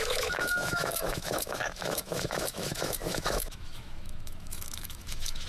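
Stone muller working on a flat grinding stone (sil-nora), crushing green and dried red chilies into paste, with clicks and knocks of stone and spice at first. A louder rhythmic grating starts near the end.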